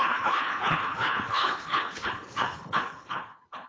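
A woman laughing hard in a run of breathy bursts, a few a second, that weaken and trail off near the end.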